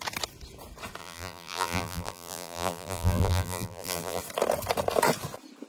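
Fresh banana-trunk sheaths being bent, tied with string and pressed together by hand around a fish: irregular crackling, rustling and scraping of the moist plant layers.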